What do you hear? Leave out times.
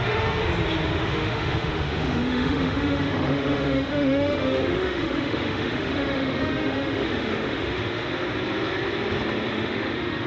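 Porsche 911 GT3 Cup race cars' naturally aspirated flat-six engines running hard, several at once, their pitch rising and falling through gear changes and pass-bys.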